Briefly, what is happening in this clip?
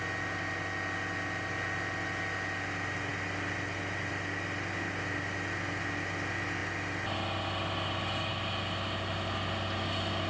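Military wrecker truck's diesel engine idling steadily, with a thin high whine over the low hum.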